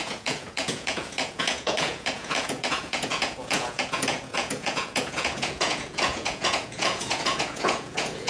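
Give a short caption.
Many small hammers tapping on chisels and punches, carving cowhide for sbek shadow-puppet panels.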